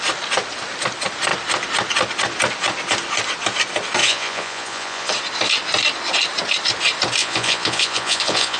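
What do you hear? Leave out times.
Small hand tool scraping and digging packed foundry greensand out of the core inside a freshly cast aluminum ring.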